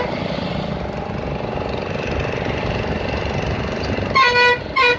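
A vehicle horn honks three short times about four and a half seconds in, the second and third blasts close together. Underneath is the steady running noise of a moving vehicle.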